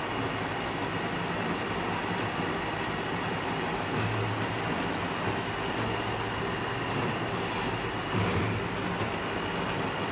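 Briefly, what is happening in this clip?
Electric countertop blender running steadily, its blades churning a jar of thick fruit pulp, with a thin high whine over the motor noise.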